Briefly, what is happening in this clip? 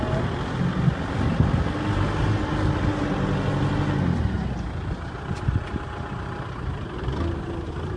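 Kubota M6040SU tractor's diesel engine running steadily under load as it pulls a disc plough through dry soil.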